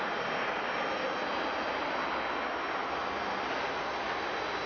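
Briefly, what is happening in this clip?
Jet airliner's engines running steadily: an even rush with several steady high whining tones over it.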